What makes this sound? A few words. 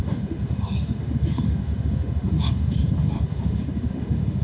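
rumble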